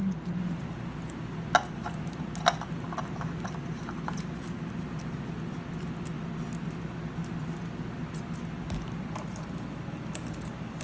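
A spin-on oil filter being handled and screwed onto a motorcycle engine's filter mount by a gloved hand. There are two sharp clicks about one and a half and two and a half seconds in, then faint scratchy handling noises over a steady low hum.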